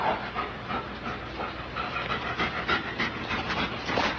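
A dog panting softly in quick, rhythmic breaths, with one louder puff about four seconds in.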